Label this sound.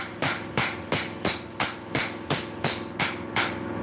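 hammer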